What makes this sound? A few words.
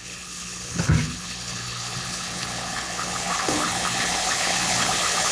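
frying oil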